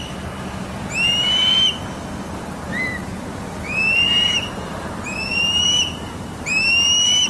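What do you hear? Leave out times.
Osprey calling.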